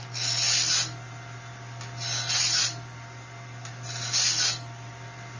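Cat Claw band sawmill blade sharpener working through a blade on its own: the grinding wheel hisses against a tooth for just under a second, about every two seconds, over the steady hum of its electric motor.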